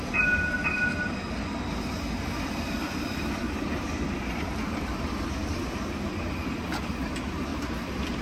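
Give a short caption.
Bordeaux tram running past, a steady rumble of wheels on rails and motors.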